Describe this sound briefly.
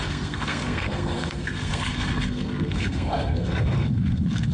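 Low rumbling and rustling handling noise.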